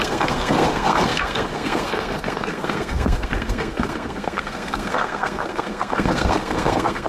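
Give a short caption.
Mountain bike rolling down rocky singletrack: tyres crunching and clattering over loose stones, with many small knocks and rattles from the bike.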